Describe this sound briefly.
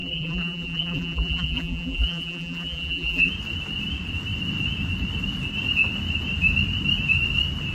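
A steady chorus of calling creatures: one continuous high trill, pulsing quickly, over a low rumble.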